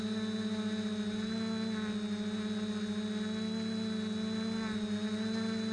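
FPV quadcopter's motors and propellers buzzing steadily, heard close up through the camera mounted on the craft. The buzz wavers slightly in pitch, and a thin high whine runs above it.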